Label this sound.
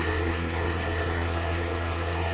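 excavator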